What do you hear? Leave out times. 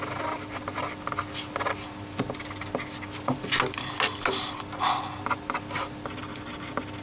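Graphite pencil sketching on paper: quick, irregular scratchy strokes, with several longer rubbing passes where areas are shaded and a few sharp clicks.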